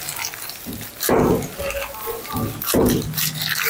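Plastic-gloved hand kneading a soft mashed potato and cheese mixture in a glass bowl: faint squishing, with two louder squishes about a second and a half apart.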